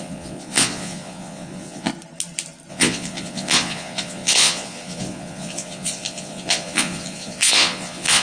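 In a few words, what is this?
fireplace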